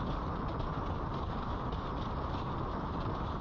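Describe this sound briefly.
Wind buffeting the action camera's microphone and a slalom windsurf board's hull rattling across chop while planing at about 55–60 km/h: a loud, steady rushing and rumbling with no let-up.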